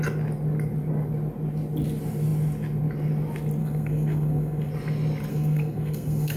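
A steady low hum fills the room, with faint, muffled party noise coming through the ceiling from the floor above. Soft chewing and a few small clicks sound close by.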